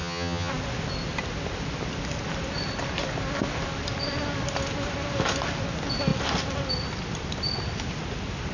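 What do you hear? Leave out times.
Forest ambience.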